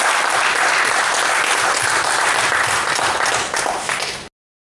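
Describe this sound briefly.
Audience applauding.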